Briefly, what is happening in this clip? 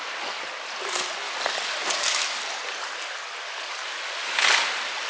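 Spring floodwater running in a steady rush, with a few crunching footsteps on icy snow crust.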